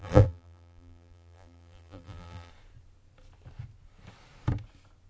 Sound effects > Objects / House appliances
Wooden Drawer 09
wooden, drawer, open